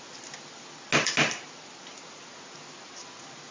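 Clear stamp on an acrylic block knocked down onto paper, two sharp taps in quick succession about a second in, as a sentiment is stamped in a repeating pattern down a strip.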